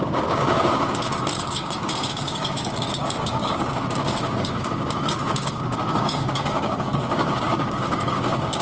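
Dry rotini pasta pouring from a cardboard box into a metal pan, a dense, continuous rattling clatter of hard pieces hitting the metal and each other. It starts about half a second in and stops just before the end.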